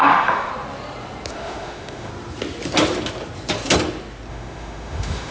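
A ceramic coffee mug set down on a marble tabletop with a sharp clink that rings and fades. About two and a half and three and a half seconds in, two clicks and rattles come from the metal lever handle and latch of a glass door as it is opened.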